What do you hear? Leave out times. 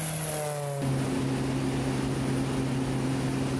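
A motor vehicle's engine running, climbing in pitch.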